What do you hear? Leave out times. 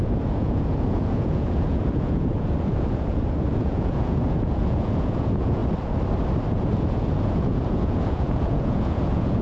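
Steady low rumble of wind buffeting the microphone, even and unbroken, with no distinct events.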